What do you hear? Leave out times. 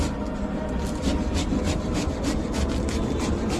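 Knife chopping green chillies on a cutting board.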